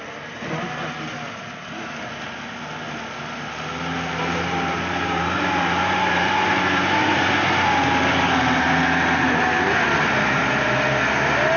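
Engine of a Tata light truck pulling slowly up a muddy slope, growing louder as it approaches and draws alongside.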